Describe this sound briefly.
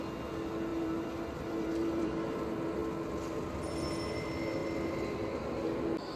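Sound installation's steady mechanical drone: a rumbling noise with several held low tones.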